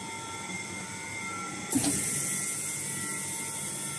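Double-chamber vacuum packaging machine running with a steady mechanical hum. About two seconds in, a knock as the stainless-steel lid comes down onto the chamber, then at once a steady high hiss as air is drawn out of the chamber to start the vacuum cycle.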